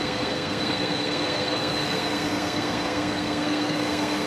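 Blown film extrusion line running: a steady machine whir with a constant low hum and a faint high whine.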